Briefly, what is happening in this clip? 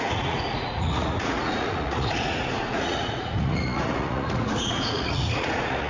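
Squash rally: the ball cracking off the rackets and the court walls again and again, with short squeaks from the players' shoes on the wooden floor.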